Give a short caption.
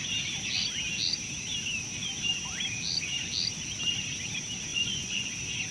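A dense chorus of small birds chirping, short calls repeated over and over, over a steady high-pitched insect drone.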